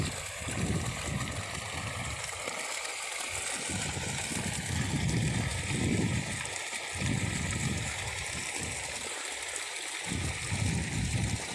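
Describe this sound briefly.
Water gushing steadily from an irrigation pipe into a flooded rice paddy, with irregular gusts of wind rumbling on the microphone.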